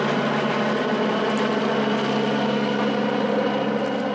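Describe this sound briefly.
Helicopter flying overhead, its rotor and engine running with a steady pitched drone.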